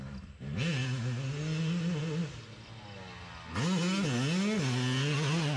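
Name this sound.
dirt bike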